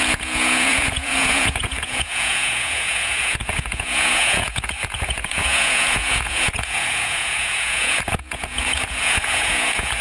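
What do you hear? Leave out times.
Dirt bike engine revving up and down as the bike is ridden around a motocross track, buried in heavy wind buffeting on a helmet-mounted camera's microphone.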